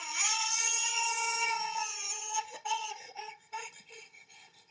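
Baby crying: one long, high wail lasting about two and a half seconds, then a couple of short sobs that trail off.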